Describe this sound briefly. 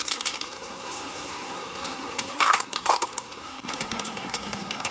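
Small clicks, knocks and clatter from a plastic drip coffee maker being handled as coffee is started.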